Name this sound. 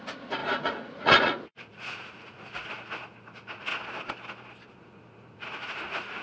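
welding, concrete mix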